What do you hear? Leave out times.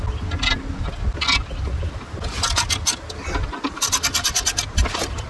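Hand ratchet clicking in short bursts of rapid clicks, with a couple of separate metal knocks before them, as bolts are turned on a truck's inner oil pan.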